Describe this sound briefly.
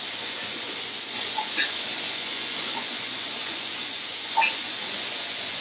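Bourbon bottling line running, its rotary filling and capping machine giving a steady high hiss. Glass bottles clink now and then.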